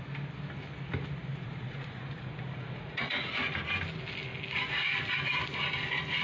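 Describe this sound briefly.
A metal spatula scrapes and clatters against a frying pan as an egg-and-bread sandwich is slid around and flipped over, with the frying sizzle beneath.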